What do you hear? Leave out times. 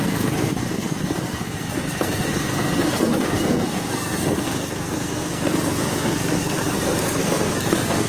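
Motorcycle engine running while riding over a rough dirt road, with road and wind noise.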